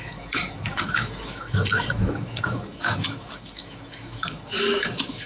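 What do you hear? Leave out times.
Close-miked chewing and biting of food, with wet mouth sounds and short sharp clicks scattered irregularly throughout.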